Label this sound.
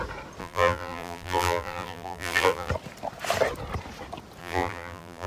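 dog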